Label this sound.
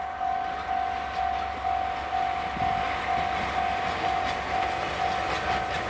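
level crossing bell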